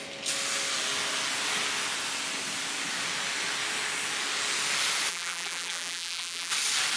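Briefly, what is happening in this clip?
Water spraying in a steady hiss onto sphagnum moss to soak it and loosen a rooted cutting.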